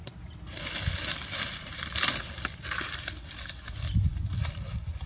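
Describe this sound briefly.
Dry leaves and twigs rustling and crackling as they are crushed by hand and pushed into a small fire.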